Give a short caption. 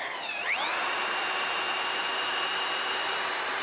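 Corded electric drill boring through the steel sheet of a wheelbarrow body for rivet holes.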